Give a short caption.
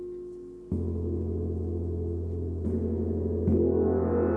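A 70 cm Tibetan gong ringing.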